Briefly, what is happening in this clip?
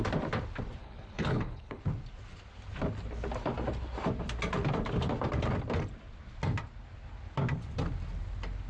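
Irregular knocks, clunks and scraping as a truck radiator on a 2013 Chevy Silverado 2500HD is worked loose and pulled up out of the radiator support.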